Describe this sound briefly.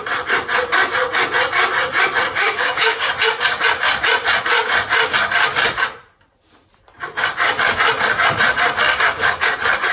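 Hacksaw cutting through metal Schluter tile-edge trim held in a plastic miter box, in quick, steady back-and-forth strokes.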